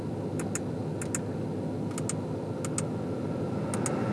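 Physical climate-control buttons on an Audi A3's dashboard clicking, about five quick double clicks, each a press and release, over a steady low cabin hum from the car.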